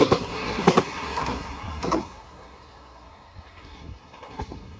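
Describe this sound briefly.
KiHa 47 diesel railcar passing close by: its engine's low steady drone builds.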